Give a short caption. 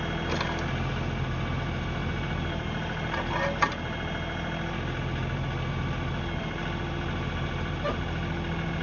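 LS tractor's diesel engine running steadily while the backhoe arm works, its pitch shifting slightly as the hydraulics take load.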